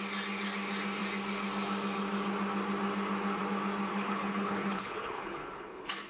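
Warco GH1330 gear-head metal lathe running with a steady hum while parting off a brass bead. About five seconds in, the hum cuts off with a click and the spindle spins down to a stop, with another click about a second later.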